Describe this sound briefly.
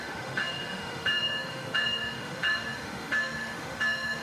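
Union Pacific freight diesel locomotives rolling past on the adjacent track, their engines a steady low drone.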